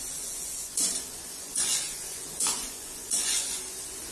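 Peanuts frying in hot oil in a kadhai with a steady sizzle, while a wire skimmer stirs them and scrapes against the pan four times in an even rhythm.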